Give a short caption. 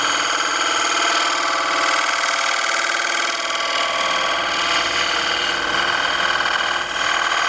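Spindle gouge cutting decorative beads into the side grain of a wooden bowl spinning on a wood lathe.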